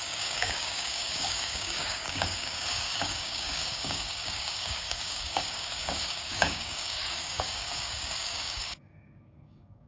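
Chopped onions, green chillies and shallot leaves sizzling as they are tempered in oil in a non-stick frying pan, with a spatula stirring and now and then tapping and scraping on the pan. The sizzling cuts off suddenly near the end.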